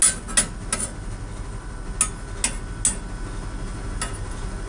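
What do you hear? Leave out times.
Scattered sharp ticks over a faint steady hiss, from a thin aluminium plate with oil drops being heated over a low gas-stove flame. There are about seven ticks, mostly in quick groups of two or three.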